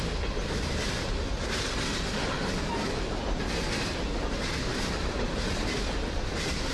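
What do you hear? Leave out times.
CSX mixed freight train of tank cars, open-top hoppers and boxcars rolling past at close range: a steady rumble of steel wheels on rail, with continual rapid clicking as the cars go by.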